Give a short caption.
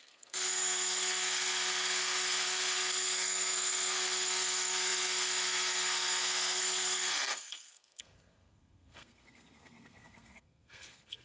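Wood lathe spinning an epoxy-resin bowl.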